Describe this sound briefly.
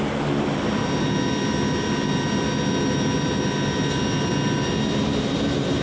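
Turboprop engines of a Lockheed Martin KC-130J Super Hercules running on the ground, a steady propeller and engine drone.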